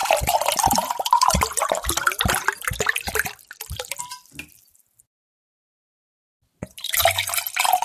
Filling different glasses (small, medium and large) with liquid.